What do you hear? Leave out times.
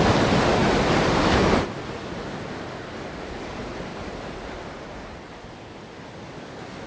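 Steady rushing noise, like an ambient sea-and-wind soundscape.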